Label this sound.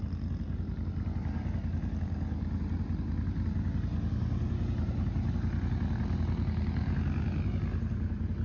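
ATV engine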